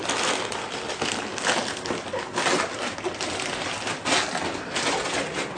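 Packaging crinkling and rustling in irregular crackles as a parcel is unwrapped.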